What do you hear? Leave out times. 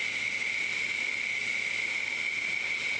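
Airbrush hissing steadily as it sprays thinned paint in light coats at a low paint flow, with a steady high tone running through the hiss.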